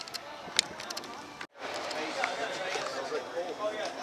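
Crowd of people talking nearby as they walk, with no one voice standing out, and a few sharp clicks in the first second. The sound drops out briefly before two seconds in, then the chatter resumes.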